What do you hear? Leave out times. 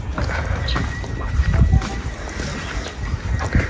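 Soft footsteps on a wooden deck, scattered irregular knocks.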